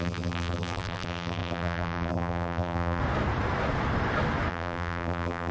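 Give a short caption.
Steam locomotive pulling a passenger train, its exhaust chuffing in a steady beat that quickens slightly, over a continuous rumble.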